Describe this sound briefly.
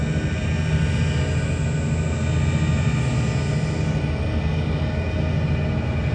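Dark ambient soundtrack: a steady low rumbling drone with many held tones layered above it.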